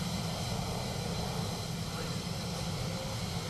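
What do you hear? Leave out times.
F-15E Strike Eagle twin jet engines running at taxi power.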